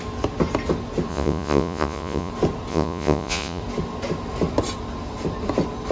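Chinese cleaver chopping sliced bitter gourd against a thick plastic cutting block, quick knocks about four a second, over a steady hum.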